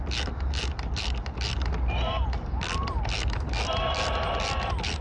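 Socket ratchet on a long extension clicking rapidly in a fast, even run of ticks as a bolt on a motorcycle's front fairing bracket is worked loose. A couple of high squeal-like tones sound about two and four seconds in.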